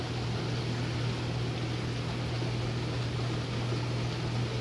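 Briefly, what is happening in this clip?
Steady rush of running water from an aquarium filtration system, with a low steady hum underneath.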